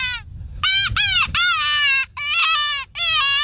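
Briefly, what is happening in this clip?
Mouth-blown predator call cupped in the hands, imitating a dying rabbit's distress cry. It gives a string of high-pitched, wavering wails, each bending up and down in pitch, about fifteen in a row.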